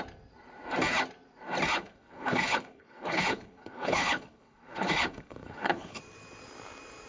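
Harley-Davidson Road King's starter cranking its V-twin in seven heavy surges, a little under one a second, without the engine catching, then stopping about five and a half seconds in and leaving a faint steady whine. The weak battery cannot turn the engine over fast enough to start it.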